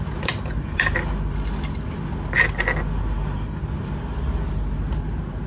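A few light clicks and taps from a glass spray bottle of dry oil and its metal cap being handled. The sharpest click comes about half a second in.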